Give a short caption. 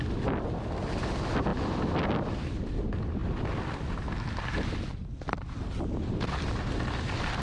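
Wind buffeting an action camera's microphone while skiing downhill, a steady loud rushing that rises and falls with speed. Skis scrape and chatter on packed snow underneath it.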